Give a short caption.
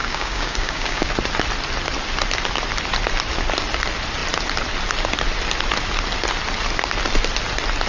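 Steady rain falling, a even hiss scattered with many small drop ticks.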